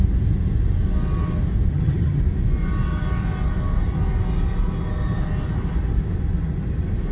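Freight train of tank and hopper cars rolling through a level crossing: a steady low rumble of wheels on rails, heard from inside a car waiting at the crossing. Faint pitched tones come and go above the rumble.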